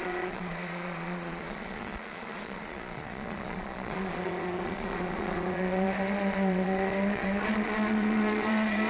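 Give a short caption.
Holden HQ Kingswood race car engine heard from inside the cabin under racing load.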